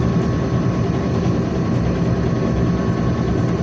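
Tractor engine idling steadily, heard from inside the cab.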